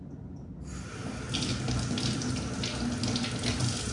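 Kitchen faucet running into a stainless steel sink, water splashing over a potato being rinsed by hand. The flow starts about half a second in, grows louder, and stops near the end with a light knock.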